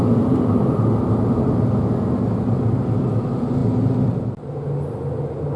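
Keihan electric train pulling out and running off into the tunnel, a steady low rumble. About four seconds in, it cuts off abruptly to a quieter, steady low hum.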